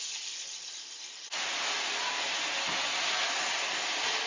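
Sliced bell peppers and leeks sizzling in hot oil in an enamelled cast-iron pan. The sizzle grows abruptly louder about one and a half seconds in.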